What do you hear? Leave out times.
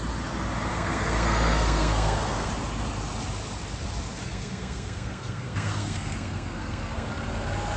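Buses driving past on a city road one after another, their engines humming low and swelling as each one passes, over road traffic. The sound changes abruptly several times as one pass gives way to the next.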